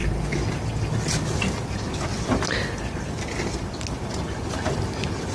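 A puppy's claws clicking and scuffing faintly on paving slabs as it moves about, a few scattered light clicks.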